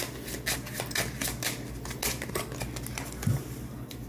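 A deck of playing cards being shuffled and handled, a run of irregular light flicks and snaps as cards slide against each other and one is drawn out.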